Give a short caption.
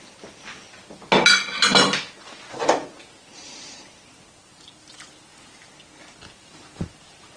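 A utensil scraping and clinking against a plate as shredded chicken is pushed off it into a soup pot: a series of short, sharp, ringing clinks.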